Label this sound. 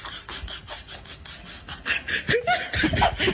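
laughter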